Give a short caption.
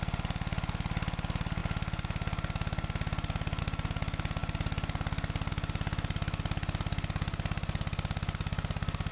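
Wheel Horse garden tractor engine running steadily while it drives a cutoff saw with an oversized circular blade spinning, its engine speed stepping up or down a few times. A faint high whine sits above the engine for long stretches.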